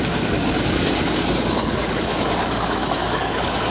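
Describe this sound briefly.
Tractor-driven grain auger running steadily, with the tractor engine and the rush of grain seed pouring from the auger into a grain drill's hopper.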